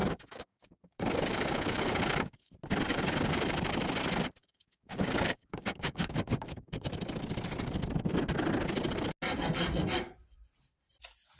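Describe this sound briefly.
Steel flat file rasping across an oak bow handle held in a vise.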